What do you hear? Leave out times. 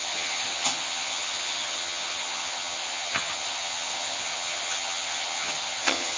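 Chopped onions sizzling steadily in hot mustard oil in a kadhai as they turn light golden, stirred with a spatula that taps and scrapes against the pan now and then.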